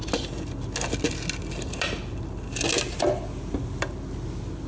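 Scattered light clicks and knocks from handling the clear plastic water tank of a Nespresso coffee maker, with a cotton swab tapping against its plastic. The loudest knocks come about two and three seconds in.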